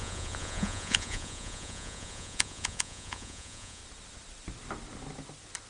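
Handling noise: a few sharp clicks and light rustling as a cardboard toy box and the hand-held camera are moved about, over a low rumble that fades about halfway through.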